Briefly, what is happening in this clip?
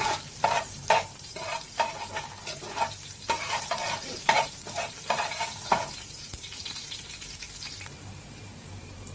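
Minced garlic sizzling in hot ghee oil in a metal pot, with a spoon stirring it and clacking and scraping against the pot in two long runs of quick strikes.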